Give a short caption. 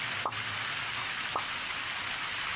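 Steady rain hiss with water drops plopping.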